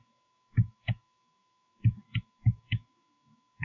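Computer mouse clicking faintly, in quick pairs about a third of a second apart, several pairs in a row.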